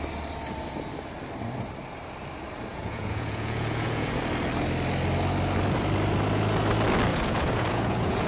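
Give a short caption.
Motorcycle-with-sidecar engine running at road speed.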